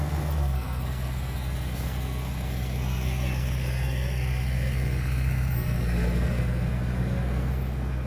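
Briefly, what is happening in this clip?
Heavy machinery diesel engine running steadily.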